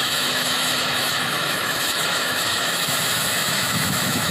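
Dominator 60-second color torch firework burning with a green flame, giving off a steady hiss.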